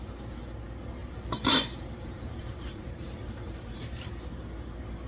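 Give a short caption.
Metal ladle and pot lid clanking against a metal cooking pot.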